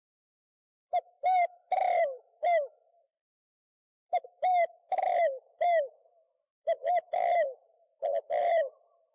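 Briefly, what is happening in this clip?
Turtle dove (bato-bato) cooing, a recorded call played loud as a lure to draw doves in. Low cooing notes come first in two groups of about four.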